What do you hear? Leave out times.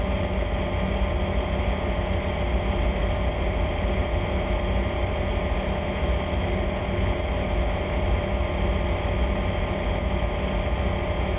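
Light aircraft's engine and propeller droning steadily in level cruise, with one constant hum over a low rush.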